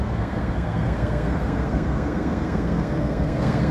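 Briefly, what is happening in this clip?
Steady low rumble of vehicle noise with a faint hum.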